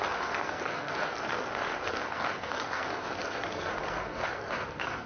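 Audience applauding, many hands clapping together; the applause starts to die away near the end.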